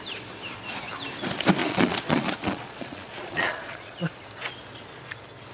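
A big carp thrashing on an unhooking mat, a quick burst of slaps and flaps about a second in, then a few single knocks; birds chirp faintly at the start.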